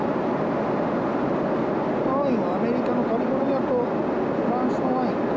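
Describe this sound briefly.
Steady cabin noise of a Boeing 777-300ER airliner in flight, an even rush that never lets up, with faint voices underneath. A few light rustles of menu pages being turned can be heard.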